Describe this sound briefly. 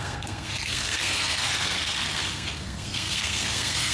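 A 12-inch diamond-design concrete hand float scrubbed back and forth over a concrete surface in repeated gritty rubbing strokes.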